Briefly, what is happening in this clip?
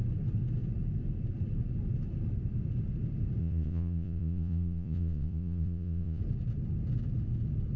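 Jet airliner cabin noise in flight: a steady low rumble of engines and airflow heard from inside the cabin, with a faint steady whine above it.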